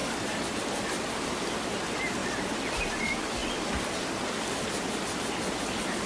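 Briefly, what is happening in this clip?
A steady, even hiss.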